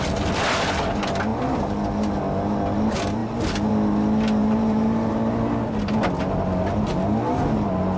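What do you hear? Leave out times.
Rally car engine heard from inside the cabin, pulling hard through the gears on a gravel stage, its note holding, climbing and dropping sharply at each shift and lift. Loose gravel and stones clatter against the underbody and wheel arches throughout.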